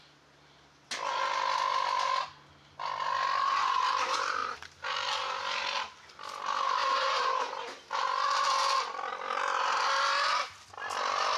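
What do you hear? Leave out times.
Crowned cranes calling loudly.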